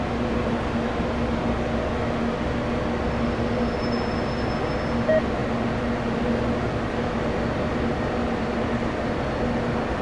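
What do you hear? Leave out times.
Steady machine drone with a constant low hum, unchanging throughout.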